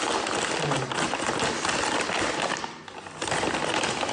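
Kraft-paper shopping bag crinkling and rustling as it is handled and pulled open, with a short lull about three seconds in.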